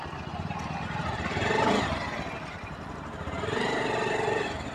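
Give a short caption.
Bajaj Pulsar RS200 single-cylinder motorcycle engine running at idle while the bike edges forward at walking pace.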